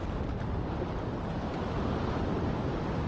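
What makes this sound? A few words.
waves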